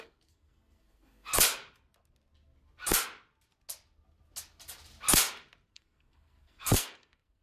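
Airsoft gun shooting a plastic DVD case: five sharp cracks about a second and a half apart, with a few lighter clicks between them.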